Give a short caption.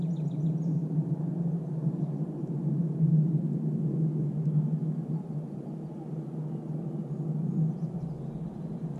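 Steady hum of a boat motor running, low and even throughout.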